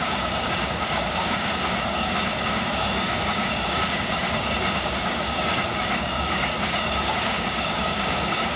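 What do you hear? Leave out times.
Freight train passing close by behind an electric locomotive: the wagons' wheels running on the rails in a steady, loud rush that does not let up.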